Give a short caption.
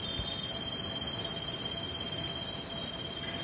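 Night insect chorus of crickets and other insects, several trilling steadily at different high pitches, with a few faint short calls now and then.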